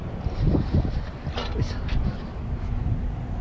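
Wind buffeting the microphone in a low, uneven rumble. A few short clicks or rustles come about halfway through, and a faint steady hum joins them.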